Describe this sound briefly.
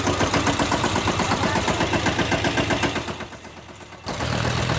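Tractor engine running with a steady chugging beat.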